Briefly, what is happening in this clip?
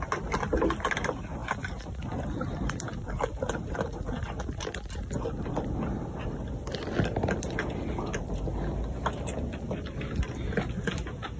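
A mother raccoon and her young eating food scattered on a deck, heard as faint, irregular clicks of chewing.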